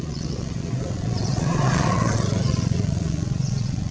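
A motor vehicle engine passing nearby: a low hum that swells to its loudest about two seconds in, then eases off. Short high chirps repeat about once a second behind it.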